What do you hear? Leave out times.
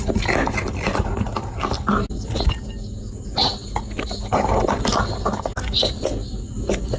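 A dog biting and chewing food taken from a hand, including broccoli florets, with wet mouth clicks and smacks coming in irregular bursts with short pauses.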